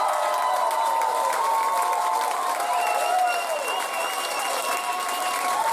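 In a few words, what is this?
crowd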